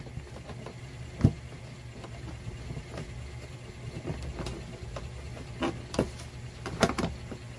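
Wires being pushed into a plastic junction box and its cover fitted: scattered knocks and clicks of plastic and wire handling, the sharpest about one and a half seconds in, over a steady low hum.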